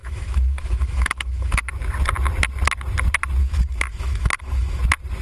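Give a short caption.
Windsurfing board planing over choppy water: a steady low rumble of wind on the boom-mounted camera's microphone, with frequent sharp slaps and spray hits against the board and rig.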